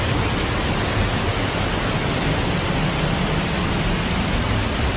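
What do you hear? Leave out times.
River water rushing over rocks in rapids, a steady loud rushing noise that does not let up.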